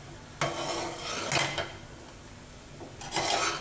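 A metal ladle stirring thick tomato curry in a pot, scraping and clinking against the pot in two bouts: one about half a second in, and another near the end. The curry has just started to cook.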